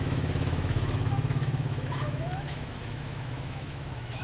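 A motor vehicle's engine passing close by on the street, loudest in the first two seconds, then fading.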